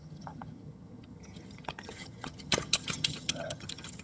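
Irregular sharp clicks and crackles, beginning about halfway through, as a carbon-fouled EGR valve is handled in a plastic tub of foaming degreaser.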